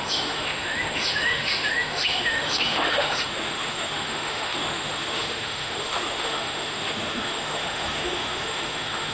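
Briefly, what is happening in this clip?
Insects shrilling steadily at a high pitch over the hiss of the flowing river.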